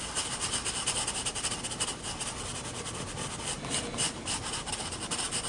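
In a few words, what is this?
pencil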